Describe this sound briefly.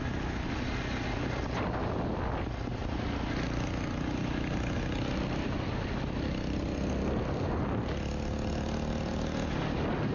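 Dirt bike engine running under way.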